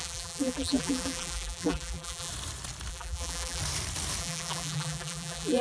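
Thin disposable plastic gloves crinkling and rustling as gloved hands handle a wet newborn puppy: a continuous fine crackling hiss.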